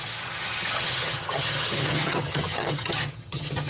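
Cardboard packaging scraping and rustling as an inner box is slid out of its cardboard sleeve, with a few light knocks as the box is handled and opened near the end.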